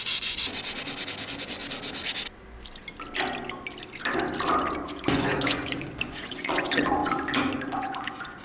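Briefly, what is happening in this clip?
A sponge scrubbing a Damascus steel hatchet head in a metal tray of liquid.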